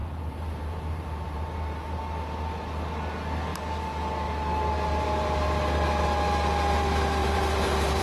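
A distant vehicle passing, its noise growing steadily louder through the second half, with a whine that slides slowly down in pitch over a steady low rumble.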